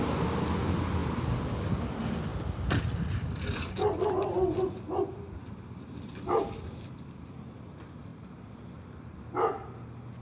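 A dog barking: a cluster of barks about four to five seconds in, then single barks near six and a half and nine and a half seconds. Under it, the noise of a passing vehicle fades away over the first few seconds.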